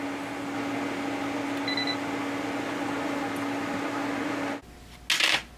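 Steady electric hum of workshop welding equipment, with a short high beep about two seconds in. The hum cuts off near the end, and a brief loud hissy burst follows.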